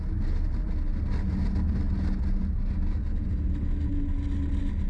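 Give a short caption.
1964 Plymouth Fury wagon's 383 V8 engine running under way, a steady low rumble.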